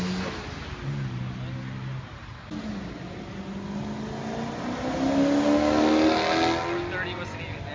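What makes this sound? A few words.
car engine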